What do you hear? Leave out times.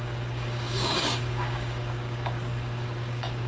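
Metal spoon clicking several times against a ceramic cereal bowl, faint.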